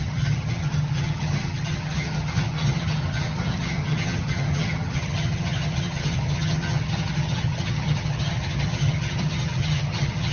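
A 1969 Dodge Super Bee's 440 Six Pack big-block V8 idling steadily, a loud low rumble heard up close under the open hood.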